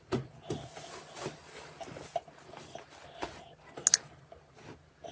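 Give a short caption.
Iceberg slime, air-dried slime with a crust, crackling under hands. First comes soft blue slime pressed by a hand.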